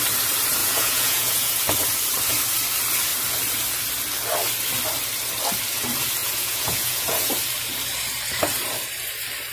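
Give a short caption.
Raw mutton chops sizzling in hot oil with browned onions and ginger-garlic paste, just added to the pot and being stirred with a spoon that knocks and scrapes against the pot now and then.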